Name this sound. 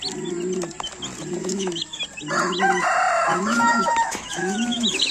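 chicken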